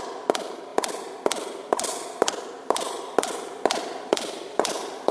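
Footsteps of hard-soled shoes on a hard corridor floor, an even walking pace of about two steps a second, each step a sharp click with a short echo, growing louder as the walker approaches.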